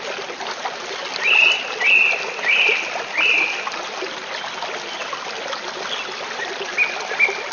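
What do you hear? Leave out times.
Nature ambience of a running stream, a steady rush of water.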